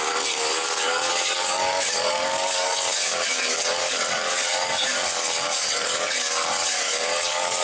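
Backpack brush cutter's small petrol engine running at high revs as its blade cuts through grass and brush. The engine pitch wavers slightly up and down with the load.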